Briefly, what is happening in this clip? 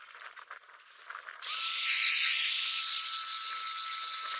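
String trimmer whining in bursts as it cuts grass along the edges of a nature strip, its pitch dipping under load and picking up again between passes.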